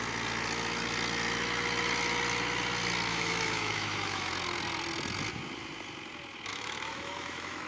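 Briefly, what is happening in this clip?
Ghazi 680 tractor's diesel engine running under load as its front blade pushes soil.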